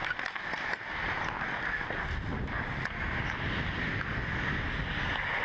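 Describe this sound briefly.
Ice hockey skates scraping and carving the ice, with sticks clicking on the puck, heard from a player's helmet camera with air rushing over the microphone.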